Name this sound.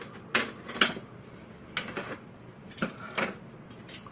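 tableware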